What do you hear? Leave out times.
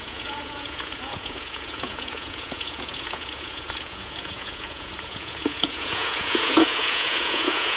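Chopped tomatoes frying in ghee with onions and garlic in a pot: a steady sizzle with the clicks of a spoon stirring.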